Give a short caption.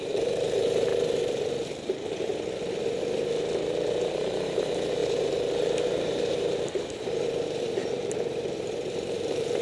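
Go-kart engine heard from a camera mounted on the kart, running continuously at speed.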